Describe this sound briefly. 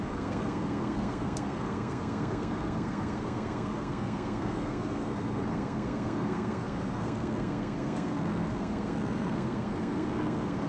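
Interior running noise of a Seoul Subway Line 5 5000-series train with ABB GTO traction equipment, heard inside the car. It is a loud, steady rumble of wheels and running gear at an even speed, with a faint steady whine and a few short sharp clicks.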